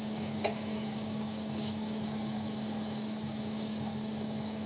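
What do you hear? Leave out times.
Steady background hum and hiss.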